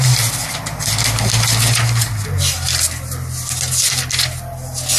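Thin Bible pages being leafed through, a run of quick paper rustles and flicks. A steady low hum runs underneath.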